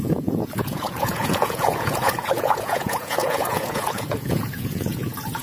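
Muddy water sloshing and splashing in a plastic basin as a hand swishes a toy excavator through it to wash it, with small irregular clicks and knocks.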